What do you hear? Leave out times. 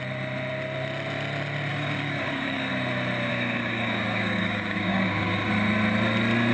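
Honda CB1000's inline-four engine running under way, its pitch rising and falling again and again as the bike speeds up and slows through curves, over a steady hiss of wind and road noise.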